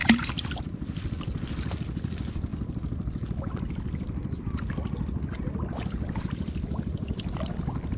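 Water trickling and splashing as a fishing net is lifted out of a lake and checked, over a steady low rumble. A single sharp knock sounds about half a second in.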